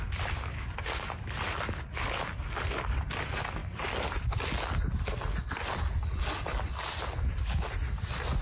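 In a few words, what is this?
footsteps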